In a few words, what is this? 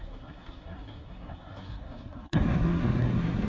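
car engine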